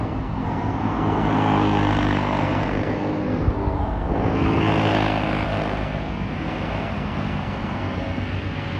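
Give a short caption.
Senior champ karts racing on a dirt oval, their small engines buzzing and revving.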